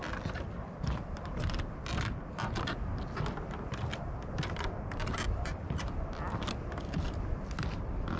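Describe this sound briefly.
Footsteps on a wooden boardwalk.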